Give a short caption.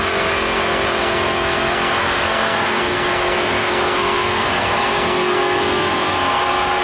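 Stock car's V8 engine running hard at high, nearly constant revs at racing speed, heard from inside the cockpit.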